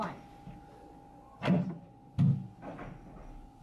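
Small in-room safe being opened after its code is keyed in: two loud clunks, the first about one and a half seconds in and the second just under a second later, as the safe door is unlatched and pulled open.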